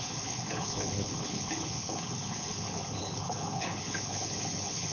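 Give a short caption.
Food stir-frying in a hot pan.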